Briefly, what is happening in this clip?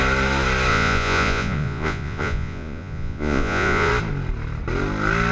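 Race quad's engine under hard throttle on a dirt trail, its pitch climbing and dropping over and over as the rider shifts and lets off.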